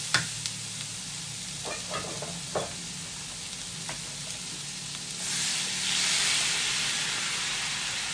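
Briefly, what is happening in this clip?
Daikon radish, carrot and pork belly sizzling in a hot non-stick pan while being stirred with a wooden spatula, which knocks against the pan several times.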